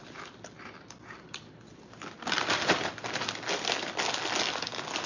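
Crunchy chewing of Blue Heat Takis rolled tortilla chips. About two seconds in, the foil chip bag crinkles for a few seconds as it is handled.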